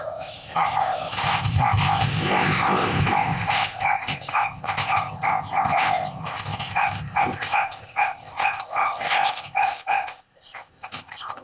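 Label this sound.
dog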